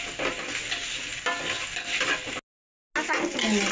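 Metal spatula stirring and scraping diced mixed vegetables around a wok, over the hiss of food frying in oil, with irregular clinks and scrapes. The sound cuts out completely for about half a second a little past halfway.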